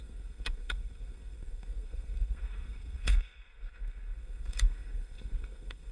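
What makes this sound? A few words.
shotgun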